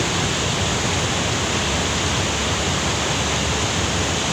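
Shallow stream rushing over rocks: a steady, even rush of water.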